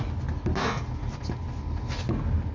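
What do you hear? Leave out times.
Scattered knocks and bumps from handling and setting things up.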